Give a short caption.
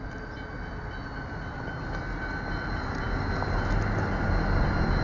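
Two NSW 81 class diesel-electric locomotives hauling a wheat train slowly toward the listener: a steady low engine rumble with a thin, slowly wavering high whine over it, and a few sharp clicks from the wheels.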